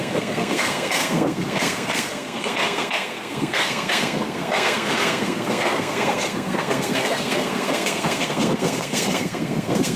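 Moving commuter train carriage running along the track, its wheels clacking over the rail joints with a continuous rumble and rattle. The clacks come in quick, uneven runs.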